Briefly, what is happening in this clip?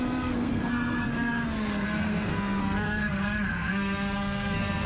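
Rotax DSB two-stroke kart engine running at high revs.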